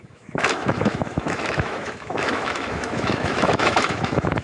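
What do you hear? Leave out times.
Electric mountain bike riding fast down a rocky gravel trail: tyres crunching over stones and the bike rattling and knocking over bumps, with wind buffeting the camera microphone.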